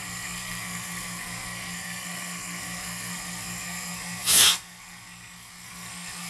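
Harbor Freight rotary-vane vacuum pump running with a steady hum, holding a vacuum fixture down. About four and a half seconds in, the fixture's valve is opened and a short, loud hiss of air rushes in, releasing the vacuum. The pump's sound then drops and builds back up over a second or so.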